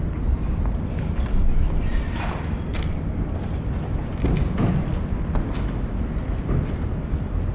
amsterdam, 2009, canal ambience, invisisci